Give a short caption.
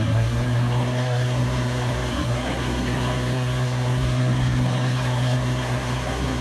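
Small Honda GX35 four-stroke outboard engine running steadily at part throttle, pushing a loaded canoe.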